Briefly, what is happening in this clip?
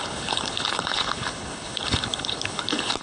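Pool water lapping and slapping against a waterproof camera held at the surface, with scattered sharp clicks and a louder gurgling stretch.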